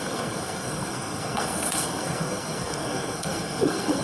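A few short, sharp clicks over a steady outdoor hiss, two close together about one and a half seconds in, the second of them the loudest, and a few fainter ones near the end.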